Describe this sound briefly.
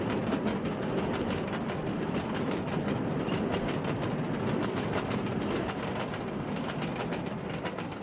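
Miniature railway train with a long rake of coaches running past.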